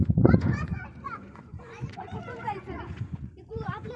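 Children's voices talking and calling out, high-pitched and excited. A loud low rumble on the microphone fills the first half second.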